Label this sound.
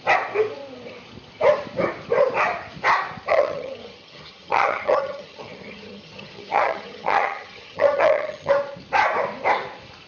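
dog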